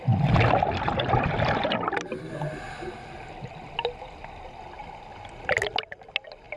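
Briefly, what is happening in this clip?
Scuba diver breathing underwater through an open-circuit regulator.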